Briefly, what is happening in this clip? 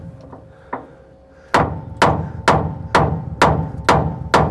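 Hammer blows, knocking the 1950s Euclid truck's starter to free it from a suspected bad spot: three quick strikes, a pause.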